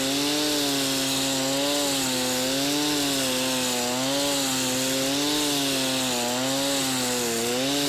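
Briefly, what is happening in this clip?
Two-stroke brush cutter running at high revs with a nylon-cord trimmer head cutting grass.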